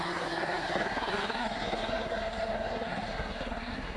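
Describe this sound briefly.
Light helicopter flying low overhead.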